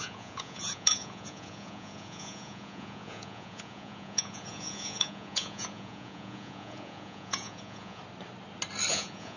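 Metal spoon clinking and scraping against a steel bowl and the inside of a pressure cooker while ginger-garlic paste is spooned in: a dozen or so scattered short clinks and taps, the loudest about a second in and again near the end.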